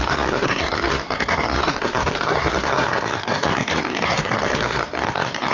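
Zena 5704 XL celebration cracker, a 3000-shot firecracker roll, going off as a dense, unbroken stream of rapid bangs.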